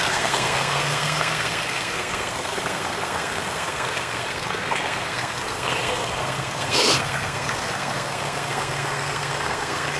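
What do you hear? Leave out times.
Water from a pond waterfall tumbling over rocks into the pond, a steady rush.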